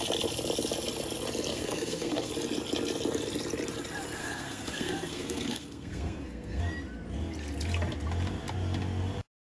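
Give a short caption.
A stream of water pours and splashes into a glass bowl of dried mung beans to wash them before cooking.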